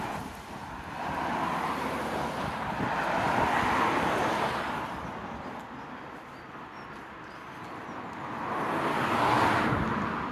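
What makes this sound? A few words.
car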